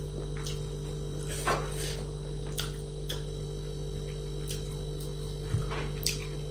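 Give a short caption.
Close-up eating sounds from a meal of fish curry and rice: scattered wet clicks and smacks of chewing and lips, at irregular intervals, over a steady low electrical hum.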